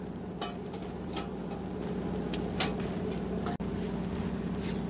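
Steady low machinery hum of a fishing boat at rest, with a handful of light clicks scattered through it.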